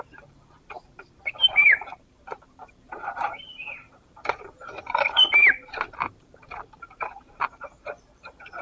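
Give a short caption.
Sooty-headed bulbul calling.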